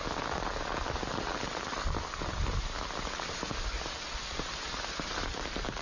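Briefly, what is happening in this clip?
Steady rain shower, with many small drops tapping on the umbrella held over the microphone.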